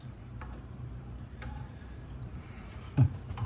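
A man laughs briefly about two and a half seconds in, over a steady low hum and a few faint clicks.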